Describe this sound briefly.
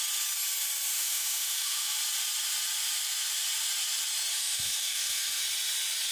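A couple of sharp clicks.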